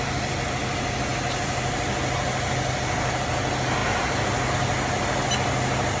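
Steady mechanical hum of a vertical form-fill-seal packing machine running, with a constant low drone and a higher steady tone, and a faint click just after it begins.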